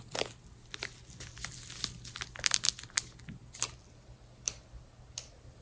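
Soft, irregular crinkling and crunching, with a cluster of sharper crackles about two and a half seconds in.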